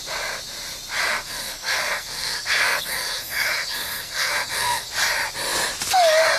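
A girl's voice panting hard and out of breath, quick audible breaths about three a second. About six seconds in comes one louder gasp with a falling pitch.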